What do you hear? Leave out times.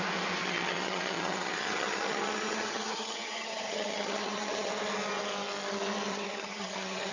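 A pack of Bomber-class stock cars racing on an asphalt oval. Their engines rev hard and sweep past several times, rising and falling in pitch.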